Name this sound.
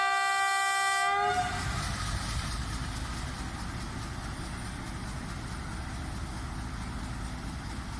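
train horn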